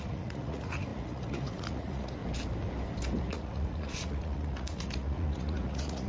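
Cooked crab being picked apart by hand and chewed: small scattered clicks and cracks of crab shell, over a low steady hum.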